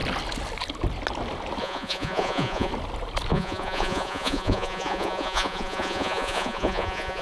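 Kayak paddle strokes on calm water: the blades dip and splash beside a plastic sit-on-top kayak, with a few short, sharp clicks among the water noise.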